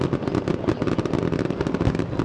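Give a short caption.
Fireworks display.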